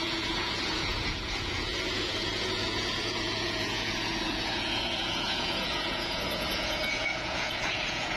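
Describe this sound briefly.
Diesel engines of heavy trucks labouring uphill under load, a steady low engine drone; the thick black smoke they pour out is the sign of engines working hard on the climb.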